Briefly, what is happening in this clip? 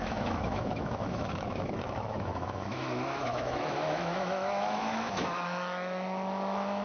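Rally car engine at full throttle on a hillclimb, its pitch rising in steps as it climbs through the gears.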